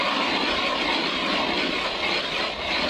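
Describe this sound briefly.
Hand-cranked ice auger boring through ice: its steel blades shave the ice with a steady scraping grind.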